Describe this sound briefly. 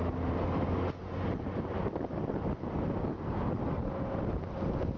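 Wind rushing over the microphone on a moving Honda Gold Wing touring motorcycle, with the steady low drone of its flat-six engine under it while cruising.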